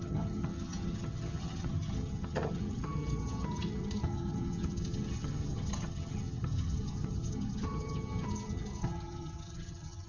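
Egg omelette frying in oil in a frying pan: a steady crackling sizzle, with a few sharp scrapes or taps of a wooden spatula in the pan.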